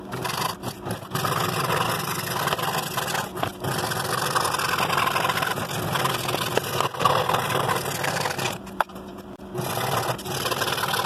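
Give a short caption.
Scroll saw running with a number 5 blade, the blade sawing steadily through a 1/4-inch poplar board while interior fretwork is cut. The sound breaks off briefly several times.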